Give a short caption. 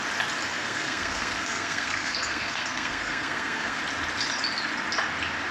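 Spice-marinated chicken pieces frying in hot oil, freshly added: a steady sizzle with scattered pops and crackles.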